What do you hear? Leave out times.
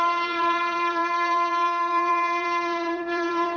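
Train running past with a steady rumble of wheels on track.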